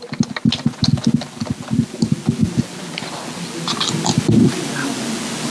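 Scattered light clicks and soft knocks from handling at a lectern microphone and papers, with one louder bump about four seconds in.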